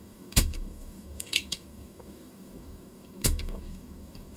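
Spring-loaded solder sucker (desoldering pump) firing twice, about three seconds apart, each a sharp snap followed by a short thud, with lighter clicks in between. It is sucking molten solder out of the through-holes of a just-removed transistor.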